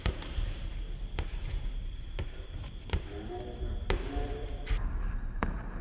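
A basketball being dribbled on a hard court, with a sharp bounce about once a second.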